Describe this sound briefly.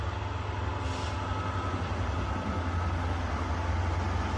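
Diesel freight locomotive approaching, its deep engine rumble and wheel noise growing steadily louder throughout.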